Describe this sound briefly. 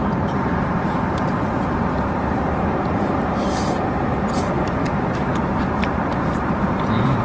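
Steady cabin noise of an Airbus A330-300 airliner in flight: an even rush of air and engine noise that does not change, with a few faint clicks.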